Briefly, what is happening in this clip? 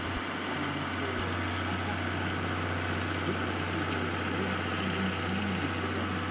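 Steady low hum and running noise of electric trains at a station platform as the Tobu Revaty express creeps slowly in, with faint voices in the background.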